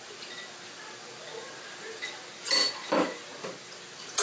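A metal jigger and glassware clinking while juice is measured and poured into a mixing glass of ice. There are a few short knocks, the loudest two close together a little under three seconds in, then a softer knock and a small sharp click near the end.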